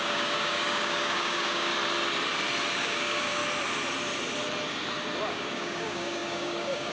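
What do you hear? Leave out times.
Jacobsen five-unit reel fairway mower running steadily with its cutting reels spinning.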